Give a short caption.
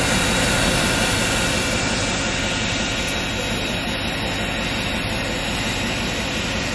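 Steam locomotive No. 425, a Baldwin 4-6-2 Pacific, standing under steam with a steady, loud hiss of escaping steam.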